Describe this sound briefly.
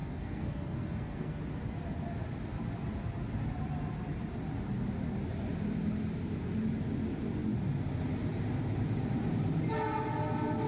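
Long-distance passenger train running straight through a station without stopping.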